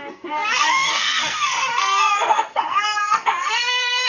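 A young girl crying and wailing: one long, high-pitched wail, then two shorter wailing sobs.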